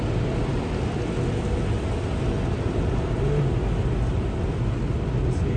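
Rinse water spraying and pouring over a car in an automatic tunnel car wash, heard from inside the closed cabin as a steady, low rushing noise.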